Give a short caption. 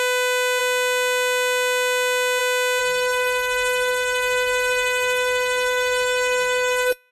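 Simulated buzzer in a Proteus ISIS circuit, played through the computer's sound output: a loud, steady buzz at one pitch with many overtones.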